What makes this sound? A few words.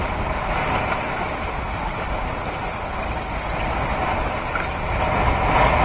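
windsurf board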